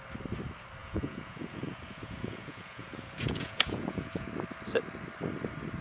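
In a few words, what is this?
golf shot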